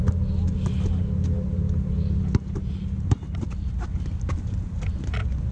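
Basketball being dribbled on an outdoor court: sharp, separate bounces, the loudest about two and a half seconds in, over a steady low rumble.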